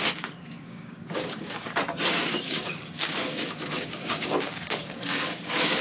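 Scattered light clicks, knocks and scraping from handling a lead-acid battery and its cables in a metal battery tray.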